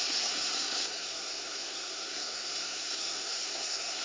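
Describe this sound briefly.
White water churning and rushing through the stopper below a river weir.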